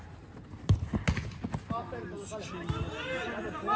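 A football struck hard on an artificial-turf pitch: one sharp thud about a second in, then a few lighter knocks of the ball. Men's voices shout on the pitch in the second half.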